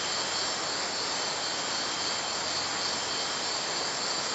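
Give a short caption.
A steady chorus of crickets trilling at several high pitches, over an even hiss.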